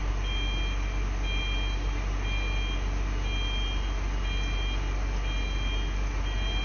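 Warning beeper on heavy construction machinery, a two-pitch beep repeating about once a second, over a steady low engine drone.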